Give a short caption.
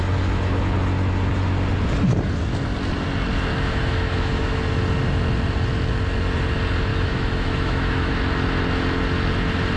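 A motor scooter runs at steady speed along a road: a constant engine drone with wind rush on the microphone.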